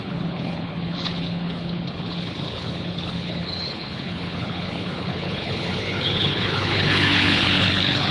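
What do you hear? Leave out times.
Road traffic on a wet street: a steady engine hum and tyre hiss.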